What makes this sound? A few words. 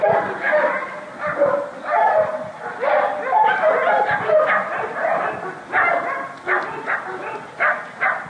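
dog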